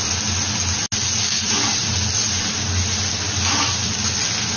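Shredded cabbage, carrot and capsicum sizzling steadily as they stir-fry in hot oil in a kadhai, with faint scrapes of the spatula. The sound cuts out for an instant about a second in.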